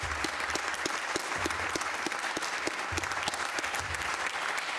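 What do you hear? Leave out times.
Audience applauding steadily, a dense, even run of many hands clapping.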